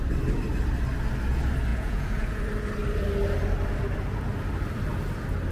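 Street ambience: a steady hum of road traffic from motorbikes and cars, with a faint engine tone standing out around the middle.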